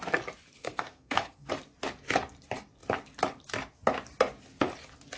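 A metal spoon stirring a thick cottage-cheese, egg and semolina mixture in a bowl: an uneven run of scrapes and clicks against the bowl, about three a second.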